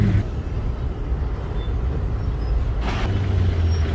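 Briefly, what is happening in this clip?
Road traffic passing on a busy street.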